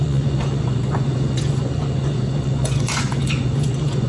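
Crab leg shells cracked and snapped apart by hand in a few short sharp clicks, the loudest a little before three seconds in, over a steady low hum from a kitchen freezer.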